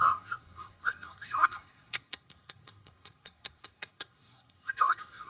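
Indian ringneck parrot whistling in swooping, warbling notes, broken in the middle by a quick run of about ten sharp clicks, then whistling again near the end.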